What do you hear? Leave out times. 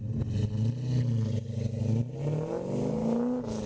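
1969 Chevrolet Chevelle SS V8 idling steadily behind the car.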